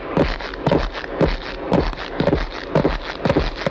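Footsteps of several people walking on paving, in a steady rhythm of about two steps a second.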